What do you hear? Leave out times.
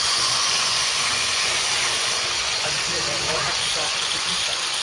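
Small 16mm-scale live-steam garden-railway locomotive hissing steam as it runs past, with people's voices faintly in the background.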